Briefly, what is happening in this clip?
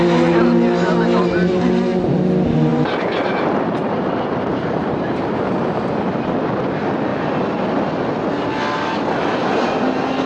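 Fiat Punto Abarth race car engine revving hard on track, its note climbing and dropping with gear changes.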